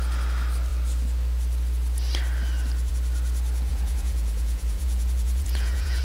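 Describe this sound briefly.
Coloured pencil rubbing lightly on paper in a few soft, scattered shading strokes, blending colour over a petal. A steady low electrical hum runs underneath.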